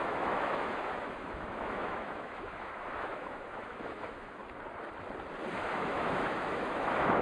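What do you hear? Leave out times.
Sea waves washing in over shore rocks: a steady rush of surf that swells several times as waves break and churn into foam.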